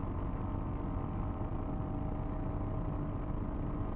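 Royal Enfield Hunter 350's single-cylinder engine running at steady high revs at close to 100 km/h, its pitch holding level, under a constant rush of wind and road noise.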